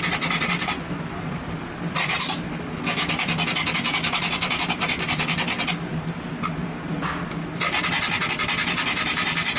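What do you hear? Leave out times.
A bare hacksaw blade, held in the hand, sawing through a white PPR plastic pipe fitting: rapid back-and-forth rasping strokes in several spells with short pauses.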